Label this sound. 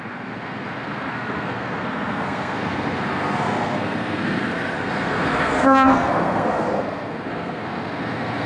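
truck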